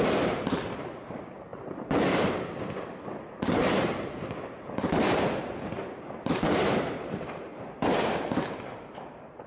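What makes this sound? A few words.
firework cake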